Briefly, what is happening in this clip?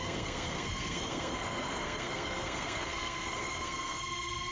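Brushless motors and propellers of a 150mm FPV quadcopter in flight, heard from on board: a loud, steady high-pitched whine that bends up and down slightly as the throttle changes, over a rushing wind and prop-wash noise.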